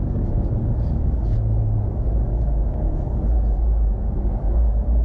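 Steady low rumble, with faint light clicks of metal Torx bits being handled in a plastic bit rail.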